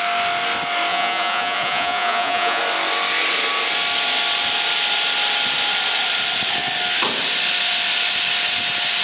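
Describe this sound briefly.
Donaris swing blade sawmill's circular blade running and cutting along a pine log: a loud, steady whine over the noise of the cut.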